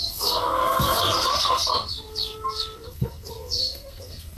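Chickens clucking, loudest in the first two seconds, then a long drawn-out note and a few high chirps. Two soft thumps are heard, about a second in and after three seconds.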